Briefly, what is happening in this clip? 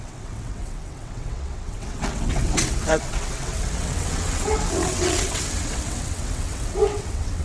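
Wind rumbling on the phone microphone.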